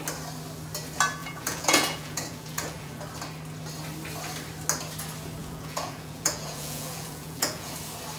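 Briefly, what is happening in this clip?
Metal spoon scraping and clinking irregularly against a wok as mushrooms and onions are stirred and fried toward caramelised, with a light sizzle. A steady low hum from the kitchen extractor hood runs underneath.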